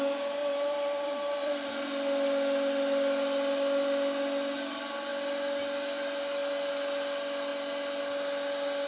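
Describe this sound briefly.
Hydraulic press pump motor running with a steady hum and whine as the ram pushes a pin through a steel die to force out a compressed wood plug.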